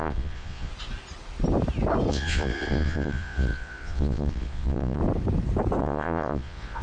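Uneven gusts of wind noise rumbling on the microphone. About two seconds in, a distant rooster crows once in a long, nearly level call.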